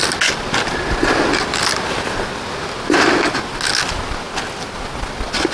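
Irregular rustles, scrapes and light knocks of something being handled, a few brief bursts a second or so apart.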